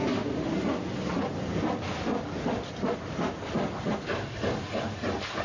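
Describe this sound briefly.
MÁV class 411 (USATC S160 2-8-0) steam locomotive starting off, with steam hissing and its exhaust chuffs coming quicker and quicker as it gathers speed.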